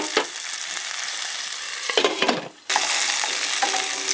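Small onions (shallots) and green chillies sizzling in hot oil in a stainless steel pan, stirred with a wooden spatula that knocks and scrapes against the pan a few times. The sizzle briefly drops out about two and a half seconds in, then carries on.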